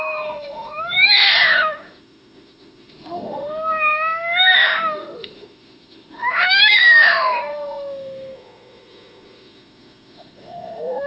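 Two domestic cats in a standoff, yowling with long, drawn-out, wavering calls: the threatening caterwaul of cats about to fight. About five calls, with short silent gaps between them.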